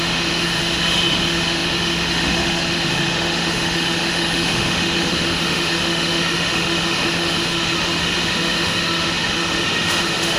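Steady machine hum and hiss of a bridge-type coordinate measuring machine running as it moves its touch probe around a steel part, with two low tones held constant. A faint click comes near the end.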